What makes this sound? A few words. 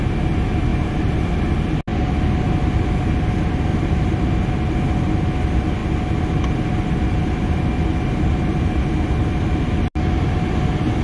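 airliner cabin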